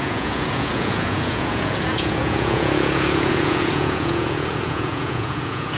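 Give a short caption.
Busy motorbike street traffic: scooter engines running and passing close by, with people talking in the background.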